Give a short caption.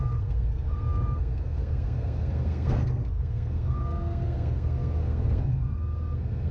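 Cat 304E2 mini excavator's diesel engine and hydraulics running steadily under load while digging, heard from inside the cab.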